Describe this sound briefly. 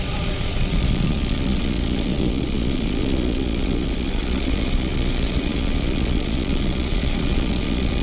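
Helicopter engine and rotor running steadily in flight, heard from inside the open, doors-off cabin with wind rushing past the microphone.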